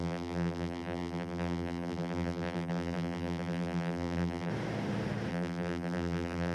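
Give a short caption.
Amphibious excavator's diesel engine running loud and steady, heard from beside the open cab, with a continuous fine clatter from its pontoon tracks as it drives through the water.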